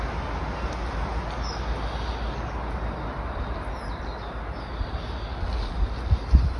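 Outdoor ambience: a steady hiss with a low rumble, with faint birds chirping now and then. A few soft low thumps come near the end.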